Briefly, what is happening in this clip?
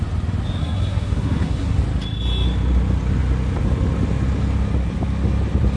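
Street ambience of road traffic: a steady low rumble, with a few short high tones now and then.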